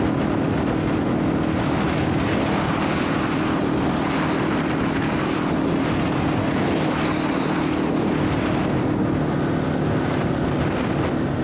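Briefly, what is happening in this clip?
Wind rushing over the microphone while a 2021 Yamaha XT250's air-cooled single-cylinder engine runs steadily at cruise underneath.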